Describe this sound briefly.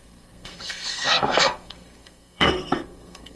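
Ceramic dishes set down on a stone countertop.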